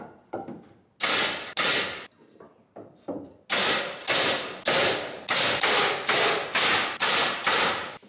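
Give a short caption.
Pneumatic nail gun firing nails into wood framing, in quick runs of several shots with pauses between.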